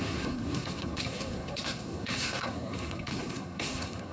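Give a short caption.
A flat ladle stirring chopped green chillies and spice mix in a plastic bowl for achaar, making irregular clicks and scrapes against the bowl as the mix is scooped and turned.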